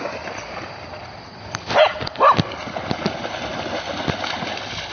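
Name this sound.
dog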